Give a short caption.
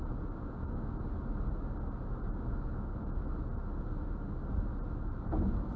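Car driving at highway speed, heard from inside the cabin: a steady low rumble of tyres and engine.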